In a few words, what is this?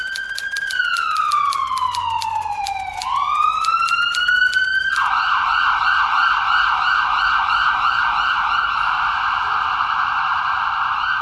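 siren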